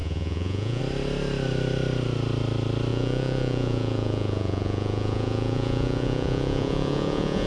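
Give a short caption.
Kawasaki Ninja 250 parallel-twin engine heard through a BEET Japan NASSERT Evolution Type II titanium slip-on muffler while riding.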